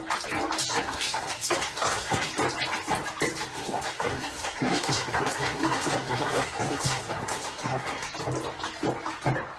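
Soapy bathwater sloshing and splashing in a small plastic tub as a cat moves about in it.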